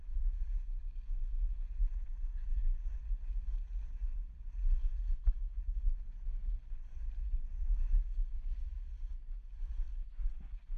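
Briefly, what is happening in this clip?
Wind rumbling steadily on the microphone of a camera worn while skiing, over the hiss of skis sliding and scraping on packed snow.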